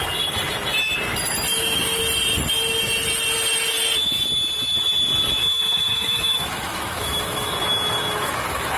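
Congested road traffic with motorcycle and car engines, and vehicle horns sounding several times in long steady blasts.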